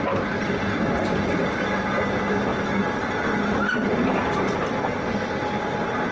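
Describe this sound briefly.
A Class 14 diesel-hydraulic locomotive hauling a short goods train of wagons past slowly: a steady engine drone, with the wagon wheels clicking and knocking over the rail joints as they roll by.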